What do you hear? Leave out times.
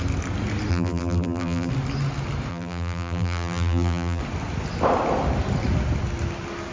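City street traffic: car engines running and passing on a boulevard.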